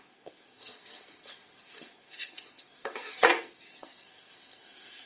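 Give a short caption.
Wooden picture-frame stock being handled on a mitre saw table, with the saw switched off: three sharp knocks and clatters of wood against the saw's fence and table.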